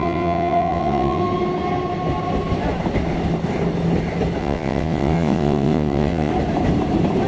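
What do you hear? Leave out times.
EMU local train sounding a long multi-tone horn as it approaches.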